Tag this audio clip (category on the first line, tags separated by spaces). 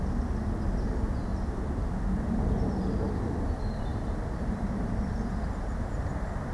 Soundscapes > Nature
phenological-recording field-recording alice-holt-forest raspberry-pi natural-soundscape soundscape nature meadow